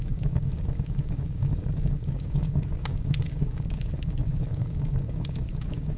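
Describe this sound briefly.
Wood fire burning: a steady low rumble with sharp crackles scattered through it.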